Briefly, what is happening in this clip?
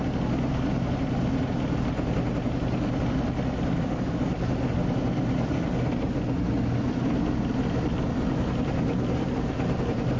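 Engine and propeller of an ultralight Storch, heard from inside the cockpit: a steady, loud drone through the approach and landing.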